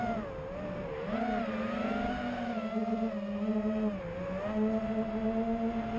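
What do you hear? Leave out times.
FPV racing quadcopter's Brother Hobby 2306 2450kv brushless motors and propellers whining as it flies, recorded on board, the pitch rising and falling again and again with the throttle.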